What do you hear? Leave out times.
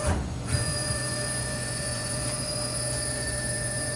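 CNC-driven TIG welding torch.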